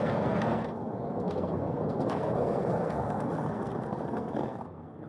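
Skateboard wheels rolling on pavement, a steady grinding rumble, with one sharp click from the board about two seconds in. The rolling sound fades near the end.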